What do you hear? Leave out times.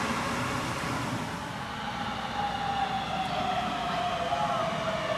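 A Skånetrafiken X61 electric multiple unit pulls out of an underground station, its motor whine rising in pitch as it speeds away.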